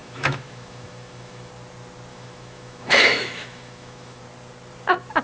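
A woman's breathy snicker, then a few short bursts of laughter near the end, over a low steady room hum.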